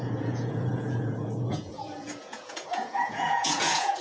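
A drawn-out animal call lasting about a second, starting about three seconds in. Before it, a steady low hum stops about one and a half seconds in.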